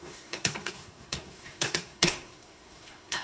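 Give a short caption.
Plastic rice paddle tapping and scraping against a ceramic bowl as fried rice is pressed and packed into it: a string of light, uneven clicks.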